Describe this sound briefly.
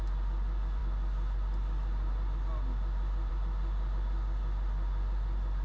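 Farm tractor's diesel engine idling steadily, with a deep low drone. A few faint ticks from wires being handled.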